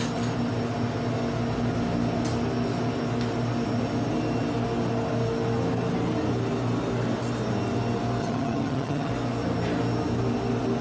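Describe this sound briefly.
Steady machine hum, like a running motor or fan, with a few faint clicks.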